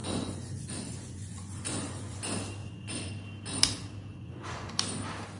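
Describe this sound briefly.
Keys on a ring jangling and clinking against a metal godown door lock as it is picked up and turned over by hand, with scattered small knocks, over a steady low hum.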